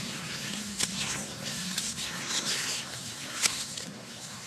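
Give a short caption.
Hands squeezing and kneading wet sand-cement slurry in a basin of water: wet sloshing and squelching, crowded with many small sharp splats and pops, and slurry trickling back into the water.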